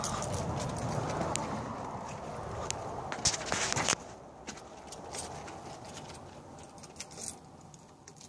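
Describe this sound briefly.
Footsteps on a sandy canyon floor.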